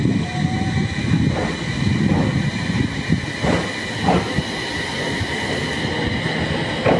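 Abukuma Express AB900 series electric train pulling out and picking up speed, its motors giving a steady high whine over a low rumble. The wheels clack over rail joints in two pairs, about three and a half and six and a half seconds in.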